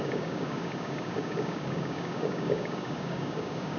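Dry-erase marker writing on a whiteboard: a scatter of faint, short stroke sounds over steady room hum.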